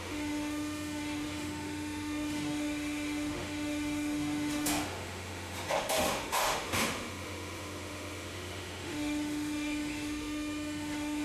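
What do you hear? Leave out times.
A CNC press brake running with a steady hum.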